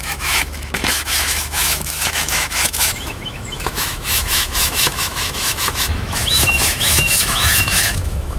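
Quick, repeated hand strokes rubbing down the old wooden frame of a rocking chair, a rasping scrub kept up steadily. A bird chirps a few times near the end.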